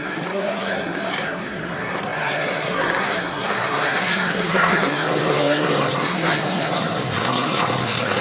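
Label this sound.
propeller aircraft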